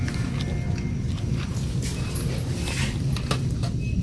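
Scattered small clicks and rustles from a cardboard product box being handled, over a steady low hum of store ambience.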